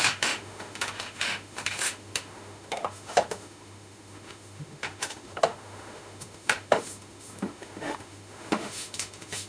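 Thin metal cutting dies and a clear plastic cutting plate clicking and clinking as they are handled on a die-cutting machine's magnetic platform: many light, irregular taps.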